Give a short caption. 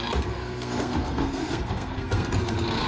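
Rear-loading garbage truck's diesel engine idling steadily.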